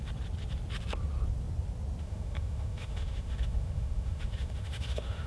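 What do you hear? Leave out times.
Knife slicing an onion into thin rings on a split ash-wood board: short crisp cuts in small clusters, the blade clicking down onto the wood.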